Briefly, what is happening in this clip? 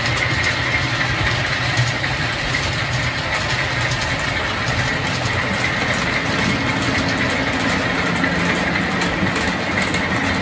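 Model trains running on a layout: a steady whir of the locomotives' electric motors and the wheels rolling on the track.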